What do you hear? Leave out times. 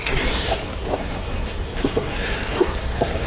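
Light scattered knocks and rustles from a piece of cut turf being handled and laid into a wire-and-net chick run, with a few faint bird chirps, over a steady low rumble.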